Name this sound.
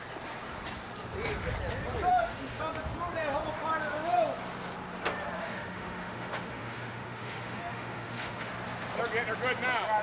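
voices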